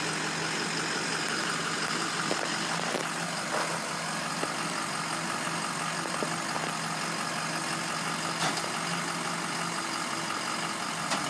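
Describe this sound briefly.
Ford F550 wrecker's 6.0-litre Power Stroke diesel idling while its hydraulics fold up the wheel-lift and raise the boom, the engine note rising briefly a few times as the controls are worked. Occasional metal clanks come through.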